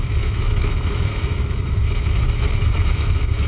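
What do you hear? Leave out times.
Wind rushing over the camera's microphone on a motorcycle riding at speed, over a steady low rumble from the bike and road.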